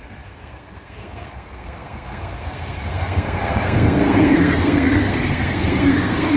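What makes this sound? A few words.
train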